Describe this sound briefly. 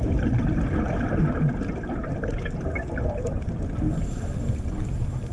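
Underwater sound of a scuba diver breathing through a regulator.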